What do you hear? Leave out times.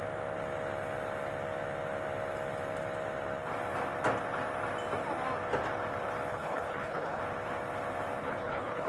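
An engine running steadily, with a few sharp knocks.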